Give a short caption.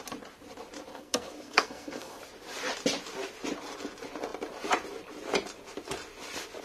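White adhesive tape being pulled off and pressed onto a plastic RC car body, giving faint, irregular crackling and sticky tearing sounds, with a few sharper crackles along the way.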